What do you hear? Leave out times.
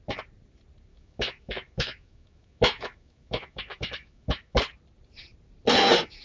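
Plastic keys of a Canon P25-D desktop printing calculator being pressed, an irregular series of sharp clicks, some single and some in quick runs.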